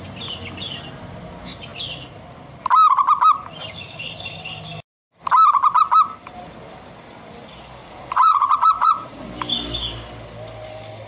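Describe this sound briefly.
Zebra dove (perkutut) cooing.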